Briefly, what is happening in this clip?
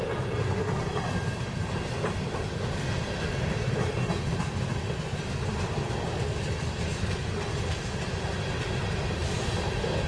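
Coal train hopper cars rolling past with a steady rumble and clatter of steel wheels on rail.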